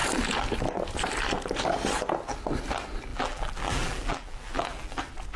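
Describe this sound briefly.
Chewing a mouthful of frozen pomegranate arils.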